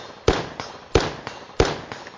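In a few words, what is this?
rifle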